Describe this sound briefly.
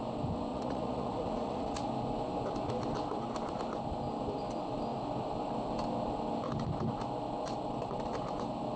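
Runs of sharp clicks and snaps as a strip is pressed by hand into the channel of an aluminium frame, over a steady hum.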